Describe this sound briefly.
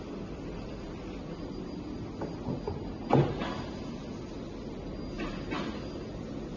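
Steady background noise with a few short knocks and rustles.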